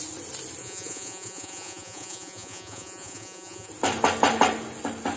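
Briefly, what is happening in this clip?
Wooden spatula stirring a thick masala fry in a nonstick kadai.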